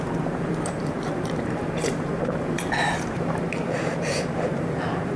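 Close-miked eating of mala tang noodles: several short slurps and chewing sounds, the loudest slurp near the end, over a steady low hum.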